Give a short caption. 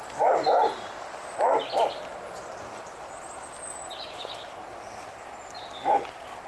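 Dogs barking in short, sharp barks.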